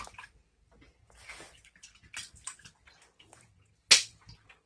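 Pig intestines being washed by hand in a basin of water: scattered splashes and squelches, with one sharper, louder splash about four seconds in.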